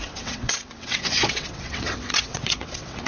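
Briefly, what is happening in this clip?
Scattered metallic clicks and clinks of hand tools and bolts: a triple-square bit on an extension being worked on the CV axle's inner flange bolts, and the loosened bolts being handled.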